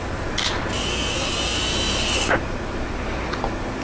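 A small electric screwdriver faintly whirring for about a second and a half as it drives a top-plate screw into a micro FPV quadcopter frame, stopping sharply with a click; a light click comes just before it.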